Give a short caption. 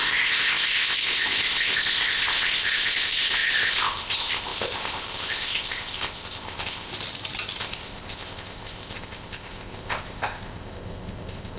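Egg frying in hot oil in a wok.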